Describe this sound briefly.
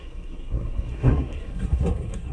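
Passenger train running along the track, a steady low rumble from inside the carriage with a few sharp knocks from the wheels and rails.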